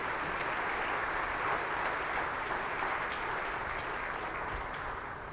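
Audience in a lecture hall applauding, a steady patter of many hands clapping that fades away near the end.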